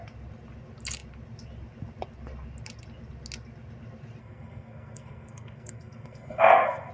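Hands handling a bike helmet and pressing its detachable plastic brim into place: scattered small clicks and crinkles of plastic and foam, with one louder short rustle near the end.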